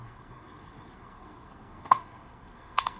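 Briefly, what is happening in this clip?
Light, scattered clicks and taps, about seven in all, of a small screwdriver and tiny screws on a plastic tray and a small plastic sensor case, as the case's cover screws are backed out and set down.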